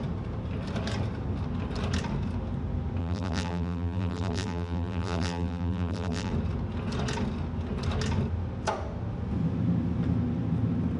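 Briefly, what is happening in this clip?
Industrial sewing machine stitching a boot collar.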